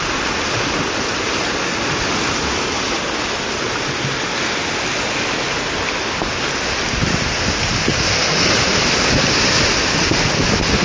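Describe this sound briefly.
Sea waves washing and surging among coastal rocks, a steady rush that swells and eases a few times, with some wind buffeting the microphone.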